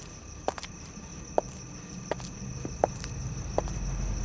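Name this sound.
footsteps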